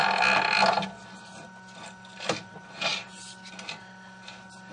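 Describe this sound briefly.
Sewer inspection camera being pushed down an ABS drain line.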